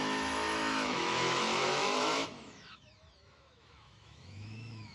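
High-horsepower donk race car's engine at full throttle on a drag run, held at high revs with a brief dip and recovery about a second in. It cuts off abruptly about two and a half seconds in, leaving quieter sound with faint rising and falling whines.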